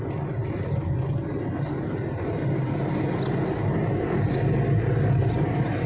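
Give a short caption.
Car driving along a road, heard from inside the cabin: a steady low rumble of engine and tyres, with a few faint ticks.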